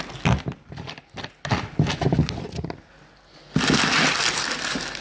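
A few sharp knocks of glasses and a bottle being handled and set down on a tabletop, then a steady hiss for about a second and a half near the end.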